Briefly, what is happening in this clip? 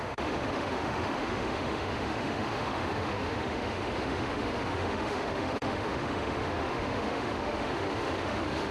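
Floodwater rushing and churning below Kaw Dam as it pours out through the dam's eight open spillway gates in a high flood release.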